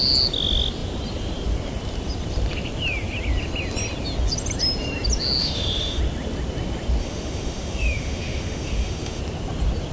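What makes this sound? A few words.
songbird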